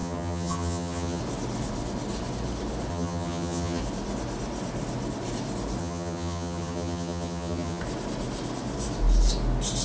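Hand sanding a small metal lighter part with folded abrasive paper: a steady, scratchy rubbing of paper grit on metal. A brief dull thump comes near the end.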